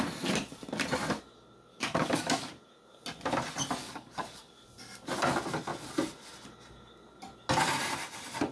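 Coffee pod storage drawer being slid in its housing, about five short bursts of sliding and rattling with clicks.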